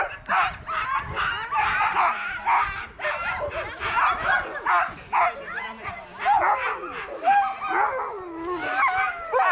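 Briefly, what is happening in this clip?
A pack of harnessed huskies and malamutes barking, yipping and whining over one another without let-up: the eager clamour of sled dogs waiting to run.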